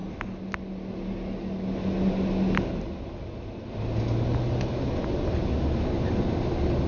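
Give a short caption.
A MAN A91 bus's MAN D2066 six-cylinder diesel and Voith DIWA automatic gearbox, heard from inside the cabin.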